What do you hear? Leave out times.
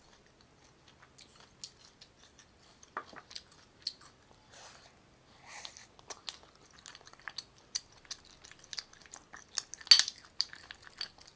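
Close-miked eating of garlic-butter sea snails: soft chewing with scattered small clicks as toothpicks and snail shells are handled over the plate.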